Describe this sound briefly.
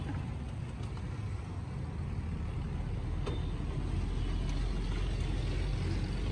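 Busy road traffic: the engines of passing cars, motorcycles and trucks running as a steady low hum.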